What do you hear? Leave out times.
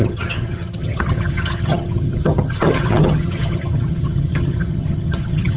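Small fishing boat on the river: a steady low motor hum.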